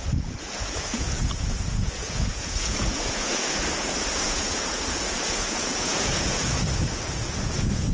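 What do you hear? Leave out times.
Rushing whitewater of a river rapid, heard from the deck of a kayak.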